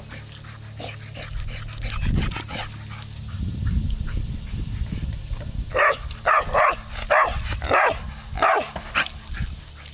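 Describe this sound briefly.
A dog barking.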